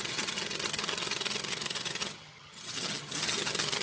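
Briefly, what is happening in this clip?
Loud engine of a modified two-wheel-drive pulling truck running at the starting line, hooked to the sled, just before the pull.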